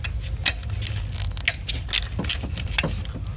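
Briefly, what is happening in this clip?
Socket wrench on an extension undoing small nuts on a diesel engine's top rail: scattered sharp metallic clicks and clinks of the socket and tool, a few of them with a short ring.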